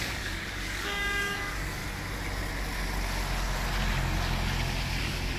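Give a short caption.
Rain falling steadily on wet paving, a continuous patter and hiss.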